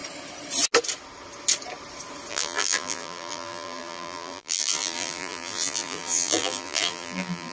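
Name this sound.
knocking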